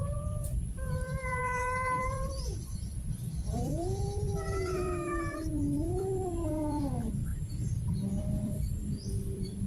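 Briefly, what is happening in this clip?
Ginger tabby cat meowing several times.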